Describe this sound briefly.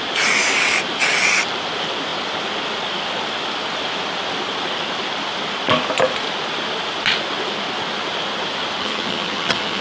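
A steady outdoor hiss.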